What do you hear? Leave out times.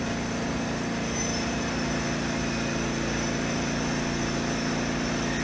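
A steady machine hum with several fixed pitches, holding one level throughout.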